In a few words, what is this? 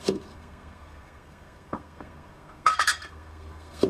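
knife chopping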